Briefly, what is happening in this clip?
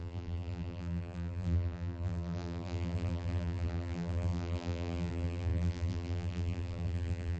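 Double-stack intermodal freight cars rolling past close by: a steady, loud rumble of steel wheels on the rails.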